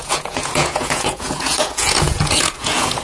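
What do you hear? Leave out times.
Crinkling and tearing as a cardboard Celebrations box of wrapped mini chocolate bars is opened, with scattered taps and clicks.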